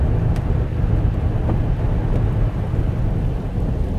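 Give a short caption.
Steady low rumble of a car driving, heard from inside the cabin: engine and tyre noise on a snow-covered road.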